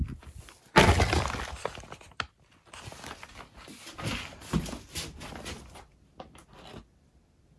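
Rustling and scuffing with a few thumps in two long stretches, then a few light clicks, then near quiet.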